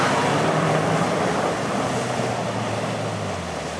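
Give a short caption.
Nissan Patrol Y60's 4.2-litre diesel engine revving hard under load off-road, its pitch rising and falling again and again as the throttle is worked, with tyres churning through mud and water.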